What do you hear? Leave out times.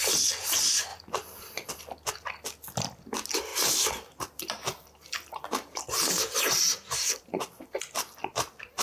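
Close-miked eating: a man chewing mouthfuls of spicy budae bokkeum (sausage, rice cakes, noodles and melted cheese) with rice, with many short wet clicks and spoon taps.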